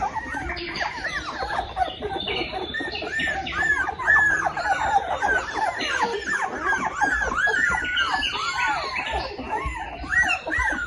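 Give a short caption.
A litter of young Australian Shepherd puppies whining and squealing, many high, thin cries overlapping without a break.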